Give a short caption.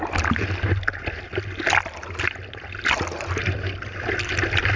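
Foaming surf rushing and splashing over a surfboard-mounted camera, with a steady deep rumble underneath as the board is carried through broken whitewater.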